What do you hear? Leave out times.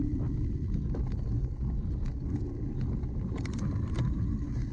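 Cyclocross bicycle ridden over rough ground: a steady low rumble of tyres and frame vibration with scattered clicks and rattles from the bike.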